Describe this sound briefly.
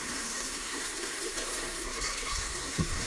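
Water running steadily from a tap into a sink.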